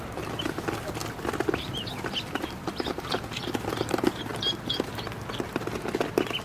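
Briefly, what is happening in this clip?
A crowd of yellow ducklings peeping while pecking at feed on a plate, with many quick clicks of bills against the dish.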